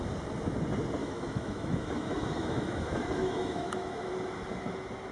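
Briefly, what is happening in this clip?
Six-car NS Sprinter Lighttrain (SLT) electric multiple unit running along a station platform.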